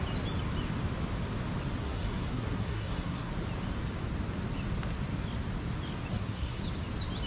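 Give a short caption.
Small birds chirping over a steady rushing background noise that carries most of the loudness.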